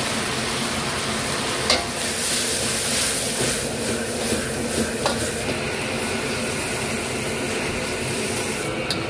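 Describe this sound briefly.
Food sizzling in a hot wok as it is stir-fried, with a metal ladle scraping and clicking against the pan now and then over a steady hum.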